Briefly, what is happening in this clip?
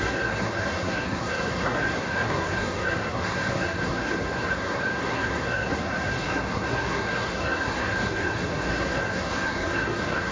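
Aluminum coal hopper cars of a freight train rolling past at steady speed: a continuous rumble and clatter of steel wheels on the rails. A steady high ringing tone sits above the rumble.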